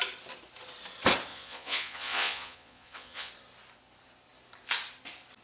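Short hisses of aerosol contact cleaner sprayed into a cassette deck's level controls, mixed with knocks and clunks as the open metal chassis is tilted and set back down. The sharpest knock comes about a second in.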